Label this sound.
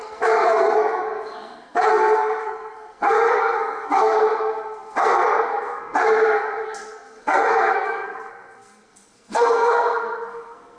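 dog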